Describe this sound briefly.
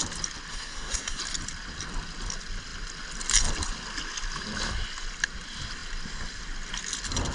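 Water washing and lapping against jetty rocks, with scattered small clicks and taps from the fish and the topwater lure's hooks being handled.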